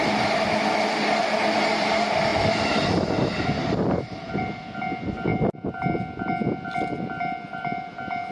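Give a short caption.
Tokaido Line electric commuter train passing on nearby tracks.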